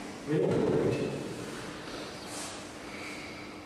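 A brief, low vocal sound from a person about half a second in, fading within a second, over a faint steady hum.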